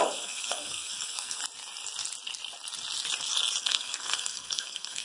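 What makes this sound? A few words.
sizzling oil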